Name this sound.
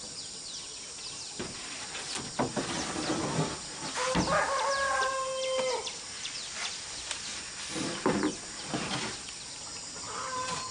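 chicken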